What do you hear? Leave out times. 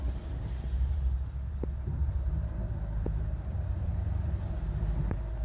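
Car cabin road noise: a steady low rumble of a car driving on a wet street.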